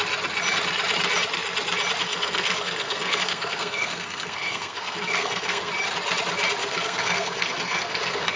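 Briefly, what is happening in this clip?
A steady, rapid mechanical clatter, like a small machine running continuously.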